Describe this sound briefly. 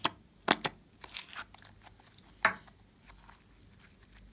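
Slime and slime add-ins being handled by hand.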